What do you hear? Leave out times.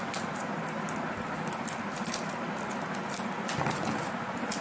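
A small plastic packet being handled and opened by hand: scattered light crinkles and clicks, about seven of them, over a steady background hiss.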